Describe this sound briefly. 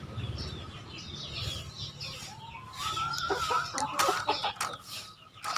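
Male green junglefowl calling.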